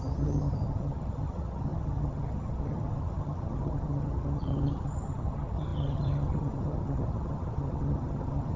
Dorridge, West Midlands, UK - Garden 4
3 minute recording of my back garden recorded on a Yamaha Pocketrak